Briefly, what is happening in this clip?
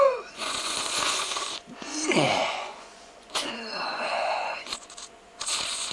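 A person's voice making sick-monster noises: a groan falling in pitch.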